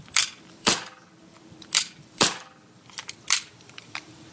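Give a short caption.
Airsoft 1911 gas blowback pistols dry-fired without BBs: about two dozen sharp shots, some single and some in quick pairs, with short pauses between strings.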